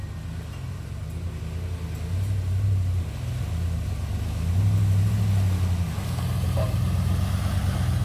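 Ram 1500 pickup truck's engine revving in surges as it pushes through a muddy water hole, getting louder as it comes closer, with mud and water churning under the tyres.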